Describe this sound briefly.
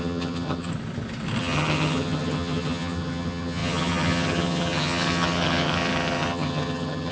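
Off-road 4x4 engine revving in several surges that rise and fall, working hard under load as a Range Rover Classic pulls a swamped Land Rover Defender 110 out of deep water on a tow strap.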